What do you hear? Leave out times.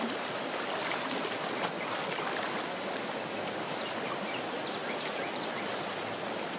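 River water flowing, a steady rush of moving water.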